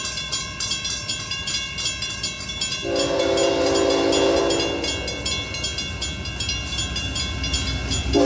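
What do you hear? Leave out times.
Grade-crossing warning bell ringing steadily.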